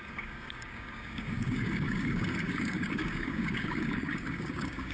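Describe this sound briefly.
A diver breathing through a scuba regulator underwater.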